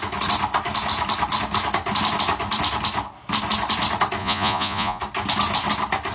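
Rapid rhythmic clicking like typing on a keyboard, an edited-in intro sound track, with a short break about halfway through.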